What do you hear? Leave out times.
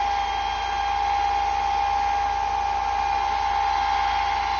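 Roofing truck's hydraulic boom system running, a steady high whine that holds one pitch.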